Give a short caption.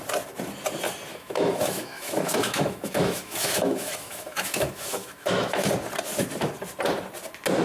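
Plastic interior trim at a door opening being handled, fitted and pushed into place by hand, with rubber weatherstripping worked around it: irregular knocks and clicks with rubbing between them.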